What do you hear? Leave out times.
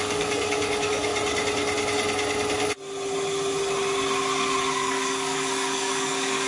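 Band saw running and cutting through rounds of log, a steady motor hum with the rasp of the blade in the wood.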